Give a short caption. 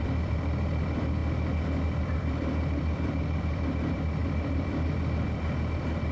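Cummins ISC six-cylinder diesel engine of a 1999 Nova Bus RTS, heard from on board, running steadily at an unchanging engine speed with a faint steady high whine.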